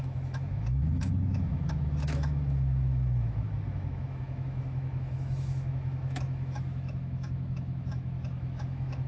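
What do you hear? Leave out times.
2021 Dodge Scat Pack's 6.4-litre HEMI V8 idling steadily.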